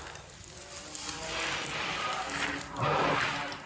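Mostly near silence, with the faint soft sound of a hand mixing a damp cauliflower, egg and gram-flour mixture in a bowl, and one brief, slightly louder soft noise about three seconds in.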